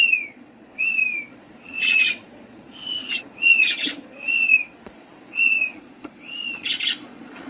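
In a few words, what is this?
budgerigar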